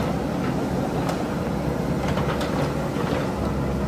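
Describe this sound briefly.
JCB backhoe loader's diesel engine running steadily under digging load as the backhoe arm works. A few sharp knocks of the bucket and rocks are scattered through it.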